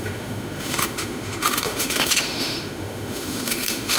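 Small scissors making a few short, sharp snips into cardstock, cutting along the score lines of a box lid. The snips are irregularly spaced and start about a second in.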